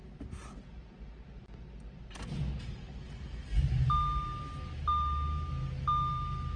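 Audi S5 engine cold-started. After a couple of clicks it fires nearly four seconds in and settles into a steady idle. A dashboard warning chime beeps about once a second over it.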